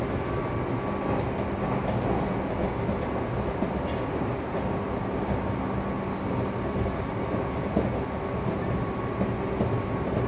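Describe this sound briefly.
Running noise inside a JR East 211 series electric train: steady rumble of wheels on rail with a steady hum from its field-added-excitation-controlled DC traction motors, the train running at an even speed.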